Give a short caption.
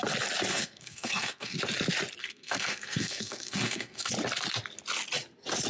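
Cardboard shipping carton being slit open with a utility knife and its flaps and packing pulled about, in irregular bursts of scraping and tearing.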